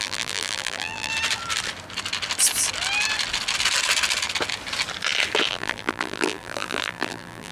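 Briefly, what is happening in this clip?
Tabby cat meowing several times over the rustle of a plastic food container being handled.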